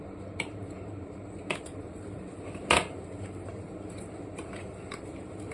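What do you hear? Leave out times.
Metal wire whisk stirring thick banana bread batter in a glass bowl, a steady soft mixing sound with several sharp clinks of the whisk against the glass.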